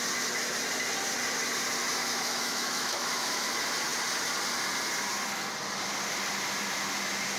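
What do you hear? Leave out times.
Dry rice polishing machine running steadily while polishing rice, a continuous loud mechanical drone with a steady hum and whine.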